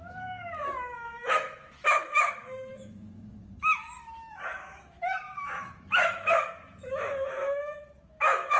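Kennelled shelter dogs barking in quick clusters of two or three, with long falling howling cries between the barks.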